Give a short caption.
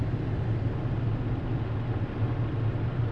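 Pickup truck engine idling: a steady low hum under a light hiss of outdoor air.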